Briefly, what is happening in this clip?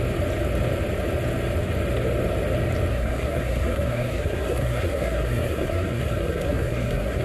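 Steady low rumble from a tabletop yakiniku grill and its extraction.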